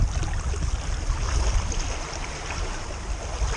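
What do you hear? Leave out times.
Wind buffeting the microphone with an uneven low rumble, over small sea waves lapping and splashing gently.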